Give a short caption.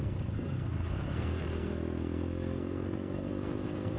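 Motorcycle engine running steadily at road speed.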